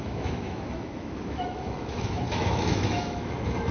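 Earthquake simulator shaking through a magnitude 4.5 quake: a low rumble with rattling knocks, growing louder about two seconds in.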